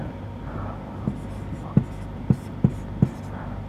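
Marker pen writing on a whiteboard: faint scratching, with about five light, sharp taps of the tip on the board from about a second in.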